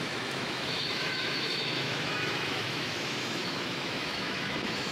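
Steady city street traffic noise, with passing vehicles on a wet road. A few brief higher-pitched tones and a slight rise in loudness come between about one and two and a half seconds in.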